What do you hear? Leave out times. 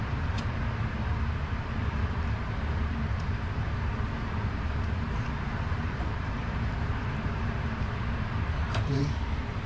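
Hitachi refrigerator compressor running with a steady low hum. It has started again after its overload protector saved it from being plugged into the wrong voltage.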